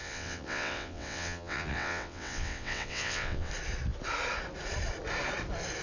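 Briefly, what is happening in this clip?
A mountain biker breathing hard while the bike rattles and jolts over a rough sandy trail.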